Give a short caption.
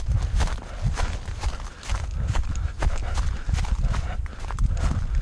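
A runner's footfalls on a dirt path, a quick steady rhythm of thuds over a constant low rumble.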